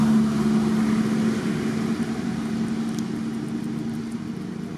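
A motor engine running steadily at a low, even pitch, slowly fading.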